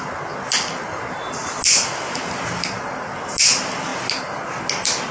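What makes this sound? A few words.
lighter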